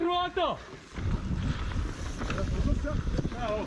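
A downhill mountain bike rolling fast over a dirt trail, heard as a low rumble with wind buffeting a helmet-mounted camera's microphone. It starts about a second in, just after a short call.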